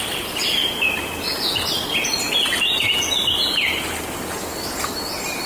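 Birds chirping in quick, repeated high notes, busiest from about half a second to four seconds in, over the steady hiss of a shallow stream.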